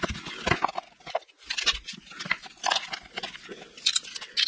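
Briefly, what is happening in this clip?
Hand tools working at the bolts of a motorcycle's front sprocket cover: irregular clicks, light metal clinks and scraping.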